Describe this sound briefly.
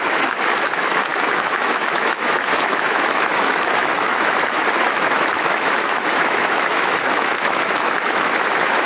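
Large audience applauding.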